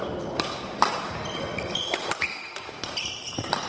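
Badminton play: sharp racket-on-shuttlecock hits, the loudest about a second in, mixed with court shoes briefly squeaking on the hall floor several times.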